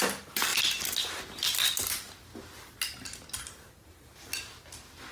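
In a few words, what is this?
toy trains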